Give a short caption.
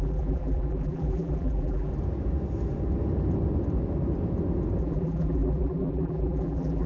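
Steady rumble of a moving car's road and engine noise, with a faint steady whine on top.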